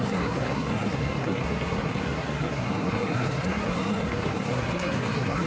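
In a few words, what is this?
ATV engine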